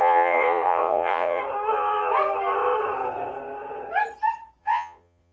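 Siberian huskies howling together: several long, wavering howls overlap, then fade out about four seconds in. A few short, separate calls follow.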